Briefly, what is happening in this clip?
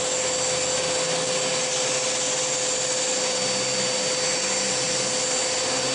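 Vacuum cleaner with a brush nozzle running steadily as it is drawn over a cat's fur, a constant hum over the rush of air.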